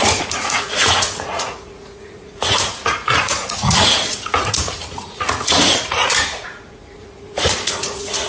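Dog growling and snapping in play at a toothbrush held out to it, in four short bouts with brief pauses between.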